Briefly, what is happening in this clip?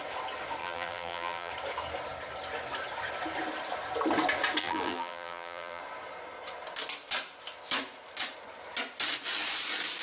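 A toilet flushing.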